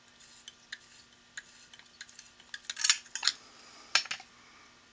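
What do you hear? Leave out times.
Small metallic clicks, taps and scrapes of an opened hard drive being worked by hand, its platter turned while the read/write head is pressed against it, scoring the disk surface.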